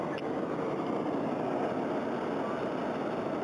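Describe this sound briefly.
Hot-air balloon's propane burner firing in one loud, steady blast.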